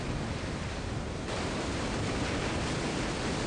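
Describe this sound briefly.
Steady rushing hiss of the Valaste waterfall's water falling through its ice-encased gorge, a dense unbroken noise.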